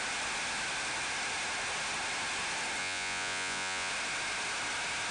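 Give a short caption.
Scale RC Tatra 130 truck's motor and gearbox whining as it drives through soft sand, the pitch wavering with the load.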